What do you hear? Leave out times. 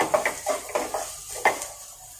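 Spatula scraping and knocking against a nonstick kadai while stirring grated carrot and onion with ground spice powder.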